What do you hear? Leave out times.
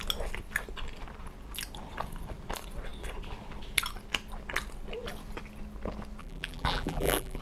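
Close-miked biting and chewing of fried dough buns glazed in chili oil: a continual run of short, crisp clicks and wet mouth sounds. A steady low electrical hum sits underneath.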